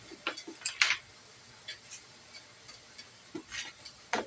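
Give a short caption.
Irregular clicks and taps of a hand screwdriver and screws against the scooter's hard plastic body panel as the panel screws are worked loose.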